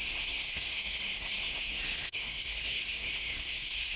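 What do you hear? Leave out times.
Cicadas singing in chorus, a steady high-pitched buzz that does not let up.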